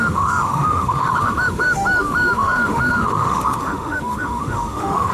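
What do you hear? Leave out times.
Zebra dove (perkutut) cooing.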